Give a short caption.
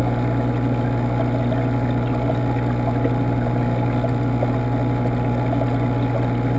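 Steady low hum of an aquarium water pump, heard underwater through the camera's housing inside the tank, with a soft even rush of moving water.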